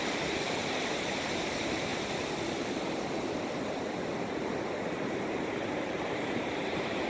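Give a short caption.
Ocean surf washing in over wet sand close by: a steady rush of water with no separate crashes standing out.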